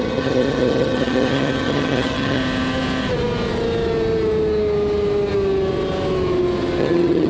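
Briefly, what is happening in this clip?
Kartcross's 600cc engine at high revs, heard from the cockpit.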